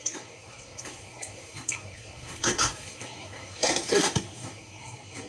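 Kitchen utensil handling: a glass bowl and silicone spatula knocking against a pan and being set down on the counter, with scattered light clinks and two louder clattering knocks about three and four seconds in.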